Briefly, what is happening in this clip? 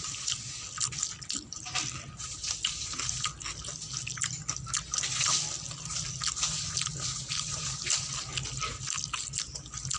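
Fingers squishing and mixing wet, water-soaked rice (panta bhat) on a steel plate, making many small wet clicks and smacks, with close-up chewing mixed in.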